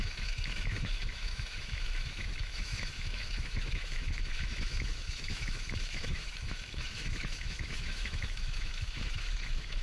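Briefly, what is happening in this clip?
Bicycle rolling fast over a dirt and gravel trail, heard through a body-mounted GoPro's housing: a constant low rumble of tyres and wind buffeting.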